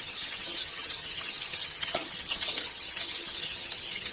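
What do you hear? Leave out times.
Chopped onion, green chilli and curry leaves sizzling in hot oil with mustard seeds and cumin in a metal kadhai: an Indian tadka being fried. The steady sizzle is stirred with a metal spoon that scrapes and clicks against the pan now and then.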